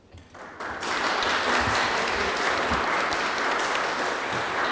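Applause from a room of people clapping, starting about a second in and building quickly to a steady level.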